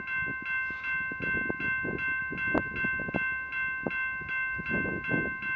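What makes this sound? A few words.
crossing bell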